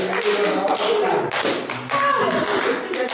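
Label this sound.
clapping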